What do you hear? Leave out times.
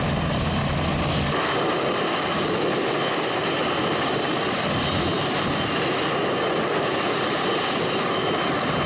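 NHIndustries NH90 twin-turboshaft helicopter running on the ground with its main rotor turning: a steady high turbine whine over a low rotor beat.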